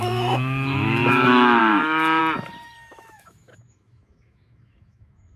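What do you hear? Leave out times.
Cattle mooing: several long, drawn-out moos one after another.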